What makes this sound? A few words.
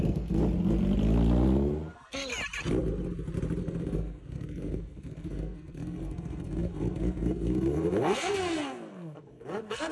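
motorcycle exhaust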